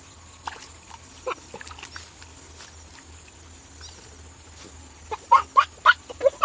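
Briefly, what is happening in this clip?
Hands groping in thick mud and shallow water, making short wet squelching and sucking sounds in clusters.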